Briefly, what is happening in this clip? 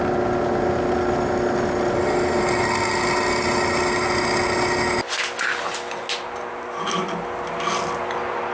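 Benchtop drill press motor running steadily while the bit drills through a steel knife blank.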